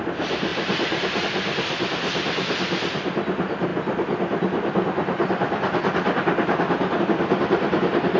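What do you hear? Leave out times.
Steam locomotive working a passenger train past, its exhaust mixed with the rumble and clatter of the coaches on the rails.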